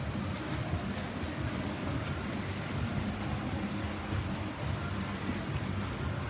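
Steady din of an indoor swimming hall during a butterfly race: swimmers splashing, under the noise of the spectators.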